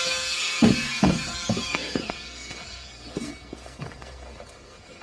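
Footsteps thudding down a school bus's entry steps, four heavy steps in the first couple of seconds and a few lighter ones after, over a steady electric buzz in the cab that fades away as the steps move off.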